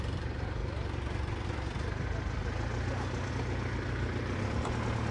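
Pickup truck engine idling steadily with a low, even hum that rises slightly near the end, and a single sharp click about five seconds in.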